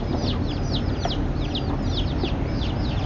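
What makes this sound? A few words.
chick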